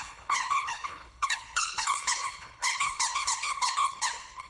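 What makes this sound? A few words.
squeaky toy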